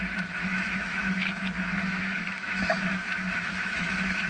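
Steady wind and choppy sea waves washing against the shore, with a constant low hum underneath and a few faint clicks.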